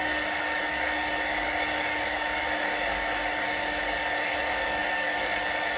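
Cordless drill running at a steady speed, boring a 2.1 mm pilot hole through a metal plate: an even motor whine with the cutting noise of the bit.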